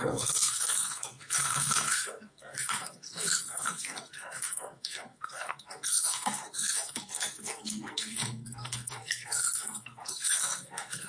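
Close-miked chewing and crunching of caramel popcorn, in quick, irregular crunches throughout, with light rustling of popcorn as hands pick through the bowl.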